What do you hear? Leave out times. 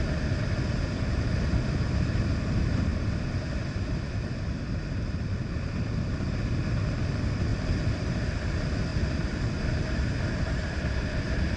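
Loud, steady rush of wind over the microphone of a hang glider's camera in flight.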